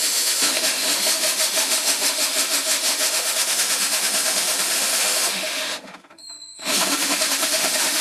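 Electric drill boring a large hole through a plastic case lid with a wood bit, the motor running steadily with a fast, even rhythm as the bit cuts. It stops briefly about five and a half seconds in, then starts cutting again.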